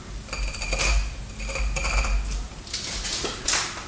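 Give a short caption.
Filleting knife cutting and scraping along the bones of a skinned Dover sole, with scattered soft clicks and ticks as the blade catches on the bones and meets the wooden cutting board.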